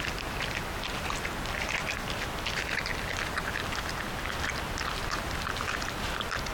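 Labrador retriever chewing and crunching a whole raw fish: faint, irregular crunches and clicks as her teeth work through it.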